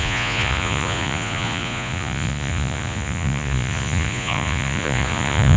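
Road traffic: vehicle engines with a steady low hum and tyre noise, growing louder near the end as a car passes close.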